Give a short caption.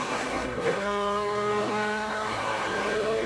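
A car engine heard from inside the cabin while driving on a race track.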